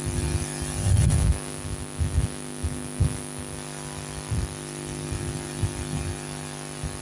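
Steady low electrical hum with scattered soft, low thumps, the loudest about a second in.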